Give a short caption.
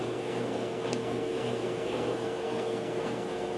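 GE GTW680BSJWS high-efficiency top-load washer on its normal spin cycle: the motor and spinning basket give a steady hum with a strong steady tone.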